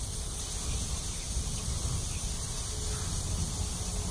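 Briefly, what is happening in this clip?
Cicadas droning in a continuous, steady high-pitched hiss, over a low rumble.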